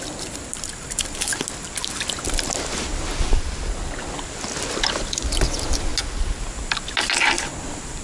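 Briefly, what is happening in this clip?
Handling noises of float-fishing tackle at the water's edge.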